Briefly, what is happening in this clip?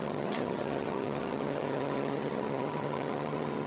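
Cabin sound of a 2011 Gillig Advantage transit bus under way, its Cummins ISL9 inline-six diesel and Allison B400R automatic transmission whining. The pitch climbs through upshifts as the bus pulls away, holds steady while cruising.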